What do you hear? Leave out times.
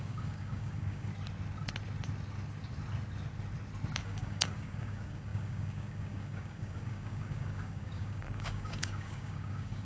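Steady low electrical hum of running aquarium equipment, with a few sharp clicks scattered through it.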